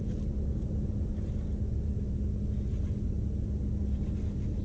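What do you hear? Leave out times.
Bow-mounted electric trolling motor running with a steady low rumble.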